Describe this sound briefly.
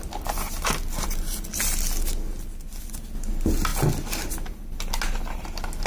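Paper and thin plastic phone packaging rustling and crinkling as it is handled and lifted from the box, with a few sharp clicks.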